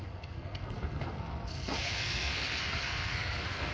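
Loud, steady frying sizzle that starts suddenly about two seconds in, over a low steady rumble of background traffic.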